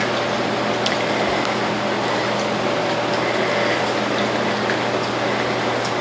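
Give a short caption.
Boxer puppies eating soaked kibble from metal pans: faint, wet chewing and lapping with a few light clicks, over a steady low room hum.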